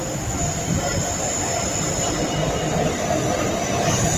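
Class 66 diesel freight locomotive passing close by on the platform road: a steady, dense engine and wheel-on-rail noise that brightens about four seconds in as the locomotive draws level.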